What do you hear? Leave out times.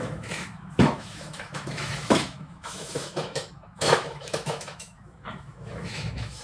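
Tabletop handling sounds: light rustling of paper and plastic.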